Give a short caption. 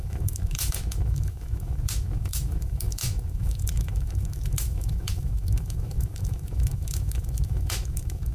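Wood fire crackling.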